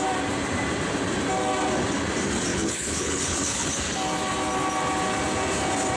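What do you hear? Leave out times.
Diesel locomotive air horn sounding a series of long and short blasts for a grade crossing, its pitch falling as the locomotive passes. Under and between the blasts comes the steady rumble and clatter of freight car wheels rolling by on the rails.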